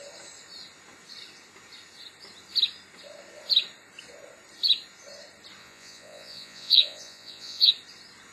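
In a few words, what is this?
songbird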